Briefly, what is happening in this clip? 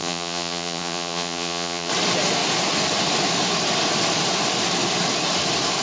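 Steady rushing of a small waterfall cascading into a stream pool.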